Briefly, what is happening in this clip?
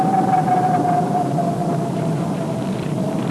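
Jet aircraft passing at low level.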